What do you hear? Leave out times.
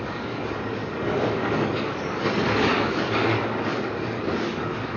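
Double-stack container well cars of a Union Pacific freight train rolling past close by: a steady, loud rumble of steel wheels on rail, with repeated clicks as the trucks cross rail joints.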